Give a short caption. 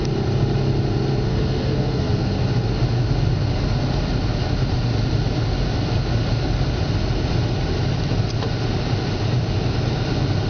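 Dodge Charger 3.5-litre V6 heard from inside the cabin while cruising: steady engine drone under road and wind noise.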